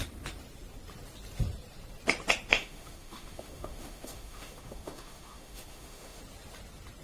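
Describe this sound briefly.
Rose-ringed parakeet biting and nibbling a plastic toy.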